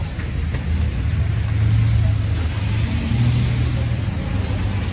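Street traffic: car engines and tyres on the road, a steady low rumble that grows louder in the middle as a car goes by.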